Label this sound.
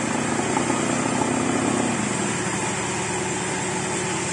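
chainsaw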